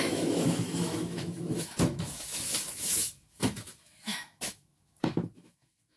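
Pine battens of a cupboard frame being handled and turned over: a couple of seconds of rustling and scraping, then a sharp knock and several more scattered wooden knocks.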